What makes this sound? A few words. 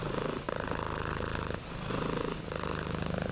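cat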